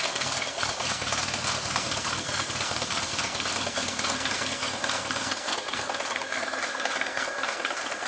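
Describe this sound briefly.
Small gasoline engine running steadily on a homemade bandsaw sawmill during a test run with no log in it, with a steady high whine over the engine.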